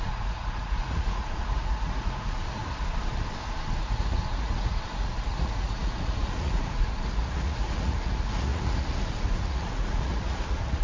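Wind rushing and buffeting over a chest-mounted action camera's microphone on a road bike descending at about 50–60 km/h: a loud, steady low rumble that flutters constantly.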